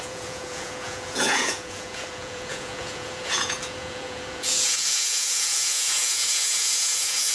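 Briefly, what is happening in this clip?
Plasma cutter cutting out a rubber-metal suspension-arm bushing.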